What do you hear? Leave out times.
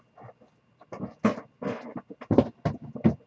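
A squeaky chair creaking in a string of short, irregular squeaks as the sitter shifts her weight. It is picked up faintly by a webcam's built-in microphone.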